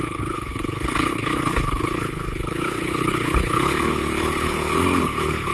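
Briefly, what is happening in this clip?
Honda TRX450R quad's single-cylinder four-stroke engine running hard and revving up and down under throttle changes, with occasional knocks from the machine over rough ground.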